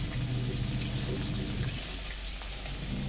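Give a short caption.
Turmeric-marinated fish pieces frying in hot mustard oil in a kadai: a steady sizzle with scattered small pops and crackles of spattering oil. A low hum comes and goes underneath.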